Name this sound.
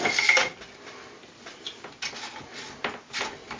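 shotgun magazine tube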